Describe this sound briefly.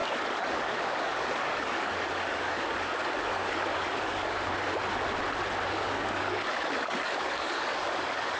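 Shallow rocky stream running steadily over stones, with a few faint ticks now and then.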